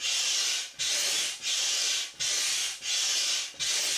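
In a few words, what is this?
hand pump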